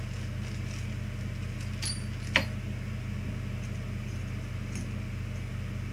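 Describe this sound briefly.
Steady low hum of workbench equipment.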